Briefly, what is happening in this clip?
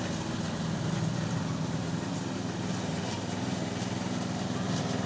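Walk-behind gas lawn mower engine running steadily while mowing grass.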